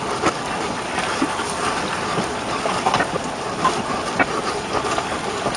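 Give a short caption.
Chicken fillets frying in a pan: a steady, quiet sizzle, with a few scattered light knocks and clinks.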